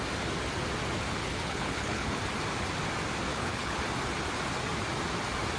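Steady rush of fast-flowing floodwater.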